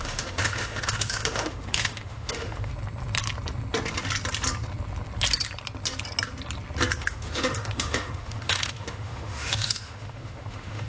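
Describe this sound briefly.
Repeated metallic clinks and clatter of kitchen utensils against a cooking pan, over a steady low hum.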